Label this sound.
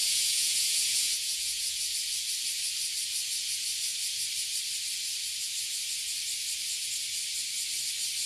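cicada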